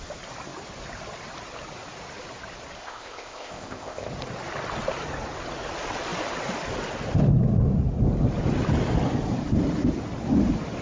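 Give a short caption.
Thunderstorm ambience: a steady hiss of wind and rain.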